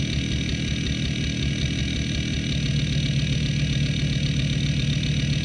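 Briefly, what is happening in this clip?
Conner CP3360 four-platter hard drive running an hdmotion seek test: the head actuator seeks rapidly and rhythmically over the steady, rumbly hum and whine of the spinning platters. The seek rhythm changes a few times as the test moves through its patterns.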